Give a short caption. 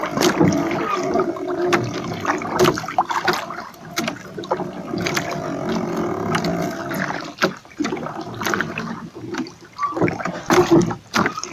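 Water lapping against a small wooden outrigger boat at sea, with frequent knocks and clicks from the hull and from hand-line fishing gear being worked.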